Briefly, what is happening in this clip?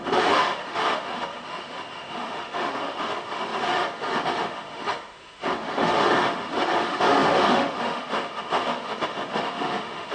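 Breath blown through a mouth-fed propane blowpipe torch, its flame rushing as it heats a small piece of gold to melt it into a ball.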